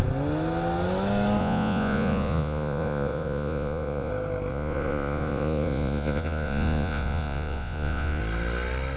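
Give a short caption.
Several snowmobile engines running and revving, their pitch rising and falling repeatedly as the machines speed up, slow down and pass.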